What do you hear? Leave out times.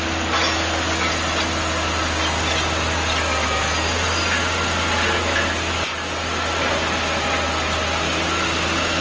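Heavy diesel engine of a crawler crane running steadily, a deep low hum with a steady droning tone above it. There are a few faint knocks.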